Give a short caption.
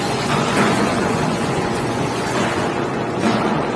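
Hydraulic scrap-metal baler running steadily as its ram compresses metal shavings into a bale, with a few knocks from the press.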